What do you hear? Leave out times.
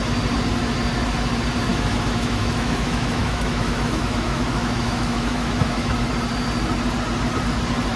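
Steady mechanical hum with a constant low tone, broken by two short clicks.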